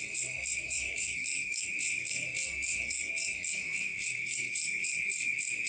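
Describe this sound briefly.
Night chorus of crickets.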